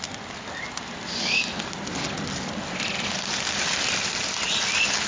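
Dry leaves catching fire and crackling, a dense run of small pops and snaps over a hissing rush that grows louder after about the first second.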